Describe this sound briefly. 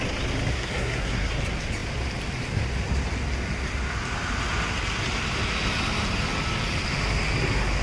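Motorcycles riding through a flooded street: engines running and tyres swishing through standing water, over a heavy low rumble.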